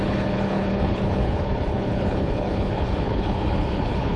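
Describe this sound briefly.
Yamaha MT-10 motorcycle engine running at a steady cruise under a constant rush of wind noise.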